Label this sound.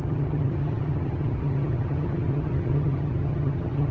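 car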